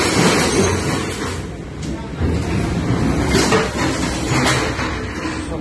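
Storm-tossed ship's galley: a steady low rumble of the vessel and sea, with a few sharp knocks and clatter of loose objects about halfway through and again near five seconds in.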